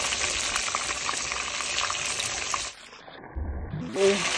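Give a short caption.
Whitefish pieces frying in hot oil in a pot: a steady sizzle with occasional sharp pops, and a wooden spatula stirring and turning the fish.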